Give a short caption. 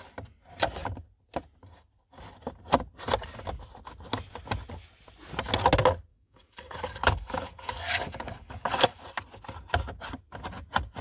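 A short piece of hose and the surrounding plastic dash parts being pushed and worked into place by hand: irregular plastic knocks, clicks and rubbing.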